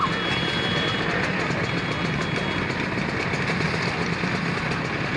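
Many Vespa scooters idling together in a crowd, a steady mixed engine drone with no single engine standing out. A quick rising and falling whistle-like tone sounds briefly at the very start.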